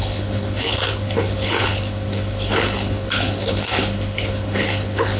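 A person chewing fresh betel leaves: irregular crisp crunches, several a few seconds apart, over a steady low hum.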